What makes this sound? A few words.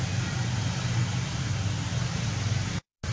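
road traffic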